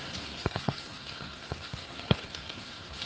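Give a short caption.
A steady hum.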